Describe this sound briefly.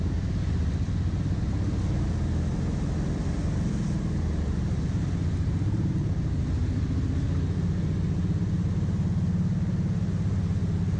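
Kawasaki Brute Force 750 ATV's V-twin engine running under way on a muddy track, its revs rising and falling as it is throttled.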